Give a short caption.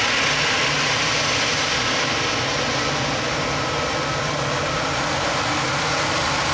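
Airbus A319 airliner's twin jet engines running steadily at low power as the aircraft taxis and turns on the runway: a loud, continuous whine over a rumble.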